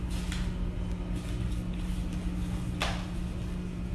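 A steady low hum, with a few short rustles of paper as documents are signed and turned over; the loudest rustle comes about two and a half seconds in.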